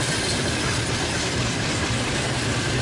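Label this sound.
freight train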